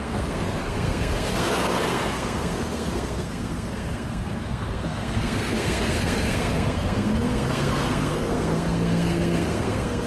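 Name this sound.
ocean waves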